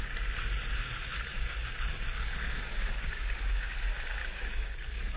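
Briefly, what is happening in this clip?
Hard PVC sleeves on a drift trike's rear wheels sliding over asphalt in a steady scraping hiss, over heavy wind rumble on the helmet microphone.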